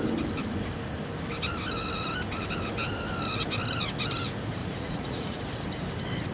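Red-breasted nuthatch nestlings begging inside a nest box while an adult feeds them at the entrance hole. A burst of rapid, high calls comes from about one and a half to four seconds in, with a few fainter calls later.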